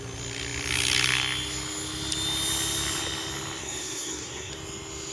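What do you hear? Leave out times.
Electric Mikado Logo 600 SE radio-controlled helicopter spooling up and lifting off, its motor and rotor whine rising slowly in pitch.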